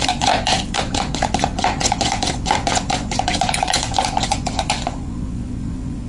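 Chopsticks beating raw egg with chopped vegetables in a plastic container, rapidly clicking against the container's sides and bottom at about ten strokes a second. The beating stops about five seconds in.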